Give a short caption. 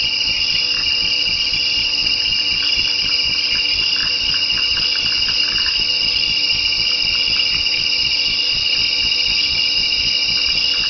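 Night insects, crickets among them, trilling in a steady high chorus, with faint scattered short chirps.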